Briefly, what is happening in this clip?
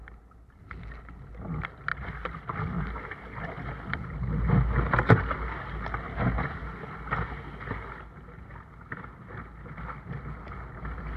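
Seawater rushing and splashing around a sea kayak paddled through breaking surf, with paddle strokes in the water.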